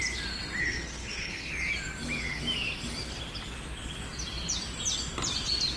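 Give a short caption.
Small birds chirping and twittering, many short high notes and quick glides throughout, over a steady low background hum.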